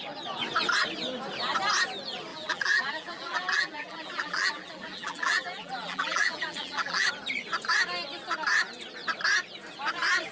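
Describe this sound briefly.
Chickens clucking.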